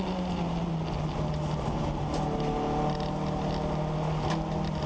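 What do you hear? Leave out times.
Ford Escort XR3i race car's four-cylinder engine running hard under load, heard from inside the stripped, roll-caged cabin.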